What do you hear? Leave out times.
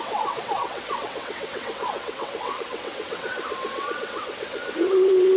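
Bird-like animal calls: many short chirps sliding up and down, over a fast, even pulsing drone.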